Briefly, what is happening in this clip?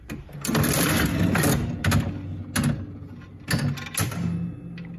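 Jennings Governor mechanical slot machine being played: coins clinking and dropping in, the handle worked, and a run of metallic clicks and clunks from the mechanism and reels.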